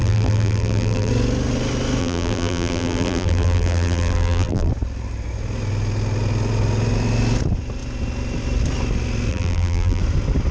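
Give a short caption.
Yamaha Super Tenere's parallel-twin engine running under load on a dirt road, its pitch repeatedly climbing as it accelerates.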